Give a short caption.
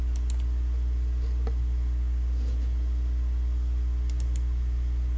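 Scattered sharp clicks of a computer mouse, over a steady low electrical hum.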